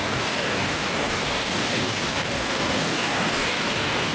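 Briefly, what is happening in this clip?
Traffic driving through deep flood water on a highway: a steady rush of tyres splashing and engines running, with abrupt shifts where the footage is cut.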